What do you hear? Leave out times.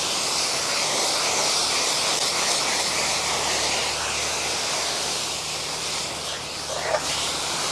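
Steady hiss of water spraying from a fire hose, over the steady low drone of an engine, with a few faint clicks.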